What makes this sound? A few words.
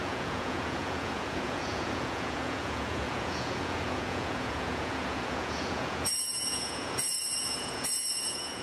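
bell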